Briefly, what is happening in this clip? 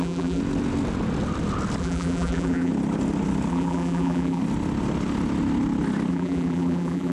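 Briggs & Stratton LO206 single-cylinder four-stroke kart engine running at race pace.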